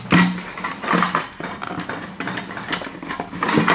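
A sandwich maker's metal inner plate and plastic housing clicking, knocking and rattling as they are handled and fitted together, in an irregular series of clunks with the loudest about a third of a second in and just before the end.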